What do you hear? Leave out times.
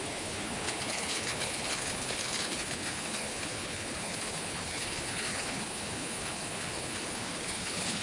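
MIG arc welding crackling and hissing steadily as a stitch weld joins a steel flange to the web of a semi-trailer main beam.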